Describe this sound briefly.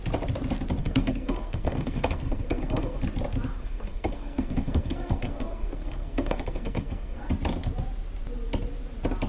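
Typing on a computer keyboard: quick runs of key clicks with short pauses between them, as terminal commands are entered.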